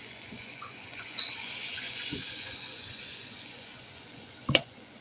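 Boiled toor dal poured from a steel bowl into the hot tomato tadka in a kadhai, a faint liquid hiss that swells and then fades. A sharp knock comes near the end.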